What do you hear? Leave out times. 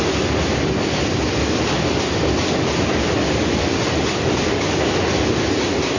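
R62A subway train on an elevated platform closing up and pulling out.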